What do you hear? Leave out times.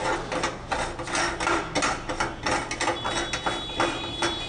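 Motor-driven meat grinder running steadily.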